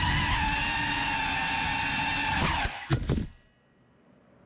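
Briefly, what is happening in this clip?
Electric motors of a 3.5-inch CineLog35 FPV cinewhoop drone on a 6S battery, whining and shifting pitch up and down with the throttle.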